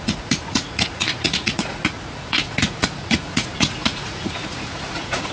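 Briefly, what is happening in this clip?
Stick and hands digging in dry, sandy soil.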